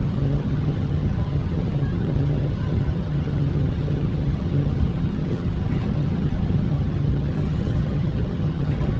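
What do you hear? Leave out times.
TTC Flexity Outlook streetcar running along the track, heard from inside the car.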